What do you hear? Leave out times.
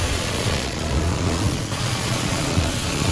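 Hot water extraction carpet-cleaning wand spraying and sucking water back up as it is drawn across carpet: a steady rushing hiss of suction over a low machine hum.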